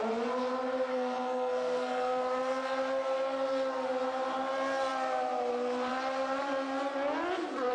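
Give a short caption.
Small racing buggy's engine revving hard while drifting around cones.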